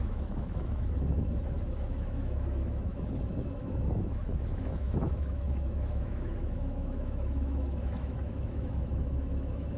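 Sea water rushing and churning with wind buffeting the microphone over a steady low rumble, as heard from a moving boat.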